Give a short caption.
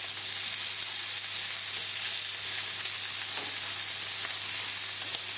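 Two thin steaks, oiled but laid in a dry, smoking-hot frying pan, searing with a loud, steady sizzle as the meat seals against the pan, with a few faint pops.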